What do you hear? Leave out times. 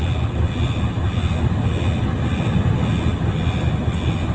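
Heavy diesel engine running steadily at low revs, an even, unbroken drone.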